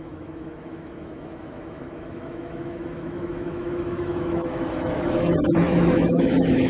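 PKP Intercity EP07 electric locomotive hauling a passenger train slowly through a station. It hums with several steady tones over the rumble of the train, growing louder as it approaches and loudest as it passes close by about five seconds in.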